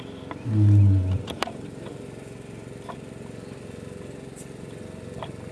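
A man's voice, one short utterance about a second in, followed by a steady low hum with a sharp click and a few faint ticks.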